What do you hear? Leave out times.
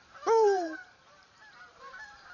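A flock of geese flying overhead and honking.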